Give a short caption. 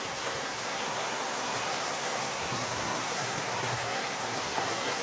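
Model Class 43 HST trains running on the layout's track.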